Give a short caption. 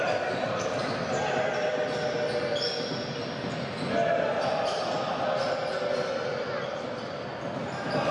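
Live basketball game sound in an arena: a basketball dribbling on the hardwood court amid players' and spectators' shouting voices, all echoing in a large hall.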